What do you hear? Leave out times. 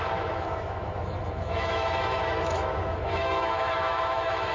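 Norfolk Southern diesel freight locomotive's air horn sounding a series of long blasts broken by short gaps, the grade-crossing warning pattern, as the train approaches.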